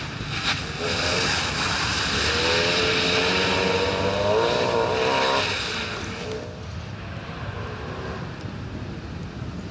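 Fiat Seicento rally car's small four-cylinder engine pulling hard as it passes close, the engine note rising in pitch until it cuts off about six seconds in, over the rush of tyres on the wet, muddy gravel. There are two sharp clicks in the first second, and the sound then fades as the car drives away.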